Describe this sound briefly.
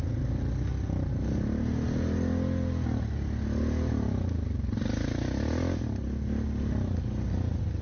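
ATV engine running close by, its pitch rising and falling several times as the throttle is opened and eased off.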